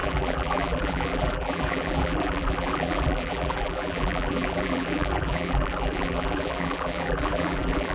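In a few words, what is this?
stream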